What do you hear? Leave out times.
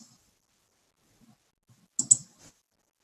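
Three computer mouse clicks, each a quick double tick of the button pressing down and releasing.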